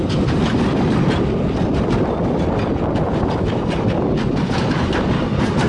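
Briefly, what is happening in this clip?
Container freight wagons rolling past close by: a steady heavy rumble with the wheels clattering over the rail joints.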